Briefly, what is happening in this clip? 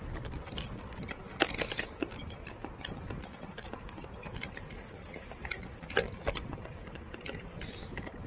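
Fat bike rattling and clicking as it rides over a rough, wet road, its gear jangling.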